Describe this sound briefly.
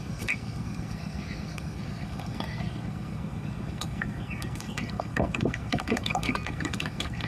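Raw eggs being beaten with a metal spoon in a ceramic bowl: a few single taps.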